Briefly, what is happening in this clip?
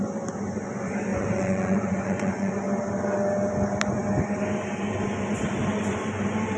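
Steady running noise of a train heard from inside the coach.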